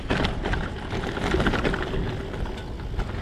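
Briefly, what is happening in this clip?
Kona Rove LTD gravel bike on 47 mm WTB Byway tyres ridden over rough ground. Tyre noise runs throughout, with frequent rattles and knocks from the bike and wind on the microphone.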